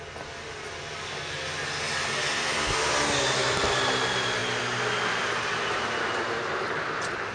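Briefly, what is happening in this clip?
A vehicle passing by.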